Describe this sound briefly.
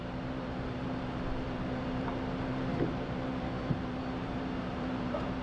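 A steady mechanical hum.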